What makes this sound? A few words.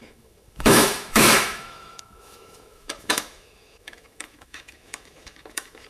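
hammer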